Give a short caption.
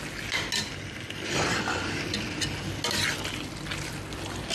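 Metal spoon scraping and clinking against a stainless steel pot as chicken in tomato paste is stirred, over a steady sizzle of frying.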